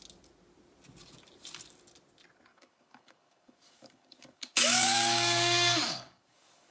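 Electric blade spice grinder run in one short burst of about a second and a half, grinding roasted whole spices and dried red chillies; the motor whine starts abruptly and falls in pitch as it stops. Before it come faint clinks and scrapes of a spoon tipping spices into the grinder cup and the lid going on.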